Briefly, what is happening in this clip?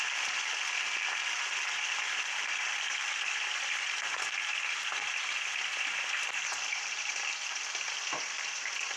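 Pieces of wild goat heart sizzling in hot vegetable oil in a thick-walled cast-iron frying pan, a steady frying hiss.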